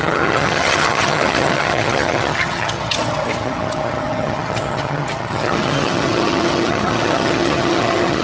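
A tracked excavator with a hydraulic breaker demolishing a concrete structure: a steady dense din of diesel engine and machinery, with scattered sharp knocks of breaking concrete. It drops away shortly before the end.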